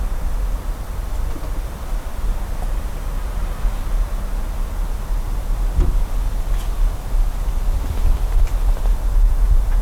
Dorridge, West Midlands, UK - Garden 13
3 minute recording of my back garden recorded on a Yamaha Pocketrak
Solihull, UK, 13 August